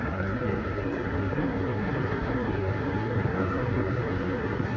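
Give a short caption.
Honda CG Titan's single-cylinder engine under way with a steady rush of road and wind noise.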